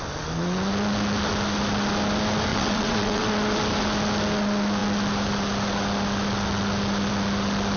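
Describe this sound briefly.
Electric motor and propeller of a Multiplex Solius RC motor glider under power, picked up by a camera on the wing with rushing air.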